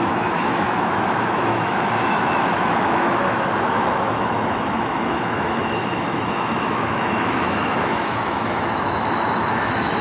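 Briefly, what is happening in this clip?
BNSF coal train rolling across a steel railway trestle: a steady rumble of wheels on rail, with a thin high squeal coming and going.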